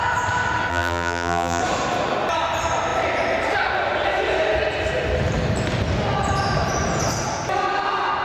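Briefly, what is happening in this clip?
Futsal match heard in a reverberant sports hall: the ball being kicked and bouncing on the wooden floor while players' voices shout across the court.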